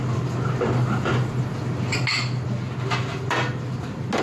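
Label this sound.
pots and pans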